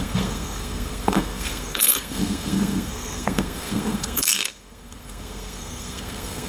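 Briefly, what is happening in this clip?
Thin metal figures of a magnetic toy clicking and clinking as they are handled and snapped onto the magnetic base and onto each other. There are a few sharp metallic clicks.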